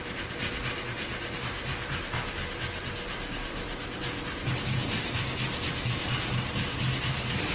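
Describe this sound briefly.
Paintbrush scrubbing watercolour on paper.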